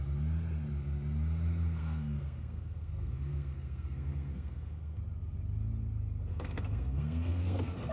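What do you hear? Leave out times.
Jeep Wrangler JL engine revving under load as it crawls up a rock ledge.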